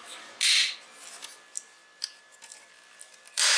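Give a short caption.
Snap-fit clips of a GM Curve modular switch plate's plastic cover frame snapping loose as it is pried off the wall by hand.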